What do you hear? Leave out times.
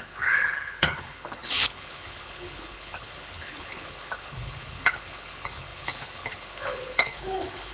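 Vegetables sizzling in oil in an enamelled pot as diced carrots, celery and garlic are scraped in off a plate with a wooden spoon and stirred, with scattered sharp knocks of spoon and plate against the pot.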